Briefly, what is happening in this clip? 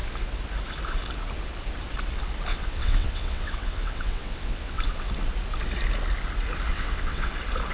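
Kayak paddle dipping and splashing softly in calm water, stroke after stroke, from a plastic sit-on-top kayak, over a steady low rumble.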